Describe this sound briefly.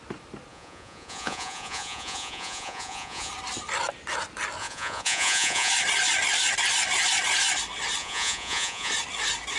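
A wire whisk beating flour into a yogurt mixture for dovğa in a metal pot.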